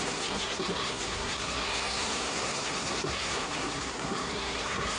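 Chicken and potato curry sizzling steadily in a pan as a wooden spoon stirs it, with a couple of faint knocks of the spoon.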